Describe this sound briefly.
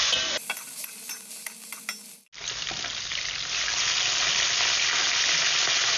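Food sizzling in hot oil in a wok as garlic, tomato and long beans are stir-fried, with a spatula clicking and scraping against the pan.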